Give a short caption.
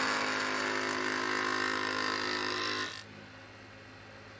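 Wood lathe running with a steady low hum while a turning tool cuts the spinning magnolia blank, shaping the bottle's taper.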